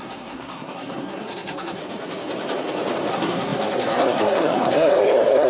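Passing train carriages rumbling and clattering over the rails, growing louder. About four seconds in, a train horn sounds a steady multi-tone chord for about two and a half seconds.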